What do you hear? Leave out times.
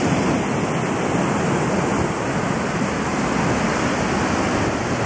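Floodwater pouring over canal lock gates, a loud continuous rush of water with some wind on the microphone.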